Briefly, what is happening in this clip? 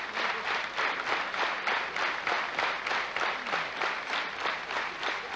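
A large audience applauding.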